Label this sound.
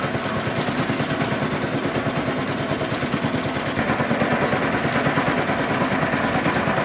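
boat engine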